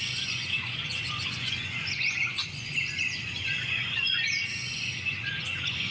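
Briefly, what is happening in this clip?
A dense chorus of many birds chirping and calling at once, over a steady low hum.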